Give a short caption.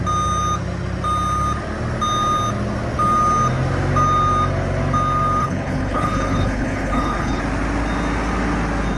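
2013 JLG G9-43A telehandler's diesel engine running and revving as the machine is driven.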